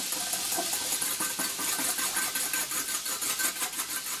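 Wire whisk beating a liquid sauce in a ceramic bowl, with rapid, even clinking strokes of metal on the bowl. Behind it, the steady hiss of chicken deep-frying in hot oil in a wok.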